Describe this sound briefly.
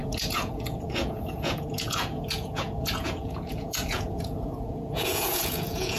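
Close-up eating sounds.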